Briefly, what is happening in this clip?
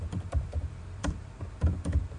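Typing on a computer keyboard.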